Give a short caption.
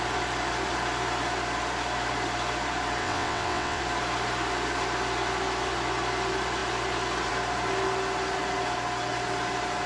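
A 1954 Shopsmith running steadily in drill-press mode, a constant motor hum with a clear steady whine, as a Forstner bit bores into wood.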